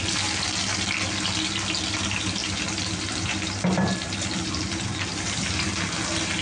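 Sliced onions frying in hot oil in a kadai: a steady sizzle scattered with small crackles.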